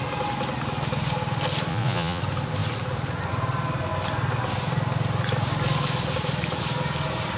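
A steady high-pitched insect drone, with a low background hum underneath and occasional faint clicks and rustles.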